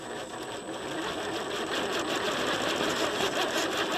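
Axial SCX10 III RC rock crawler's electric motor and geared drivetrain whirring steadily under load as it crawls up a steep rock face, getting louder about a second or two in.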